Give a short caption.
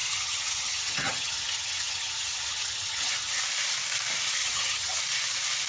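Strips of bavette steak sizzling in hot vegetable oil in a non-stick frying pan, loudest just as the raw meat goes in and easing off a little after. A few short knocks as the meat is stirred around the pan.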